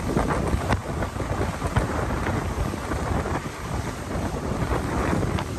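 Wind buffeting the microphone aboard a motorboat under way, a loud rumbling rush mixed with water rushing and splashing past the hull.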